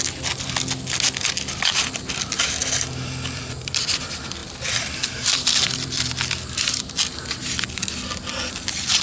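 A knife sawing through a toasted sandwich on a paper plate: a run of short crunches and scrapes that stops shortly before the end.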